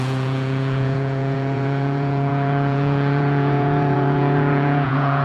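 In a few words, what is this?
car engine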